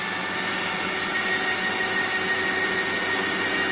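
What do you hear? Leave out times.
Vredo VT3306 self-propelled slurry applicator with its 20500Z tank semi-trailer and arable-land injector, working as it injects slurry. The engine and several steady whining tones grow louder as it approaches and passes.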